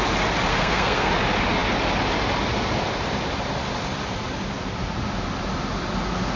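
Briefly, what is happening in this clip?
Convoy of heavy trucks, MAN and DAF among them, driving slowly past one after another with their diesel engines running. The sound swells as each truck passes and eases briefly between them.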